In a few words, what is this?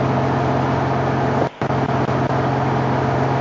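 vehicle engine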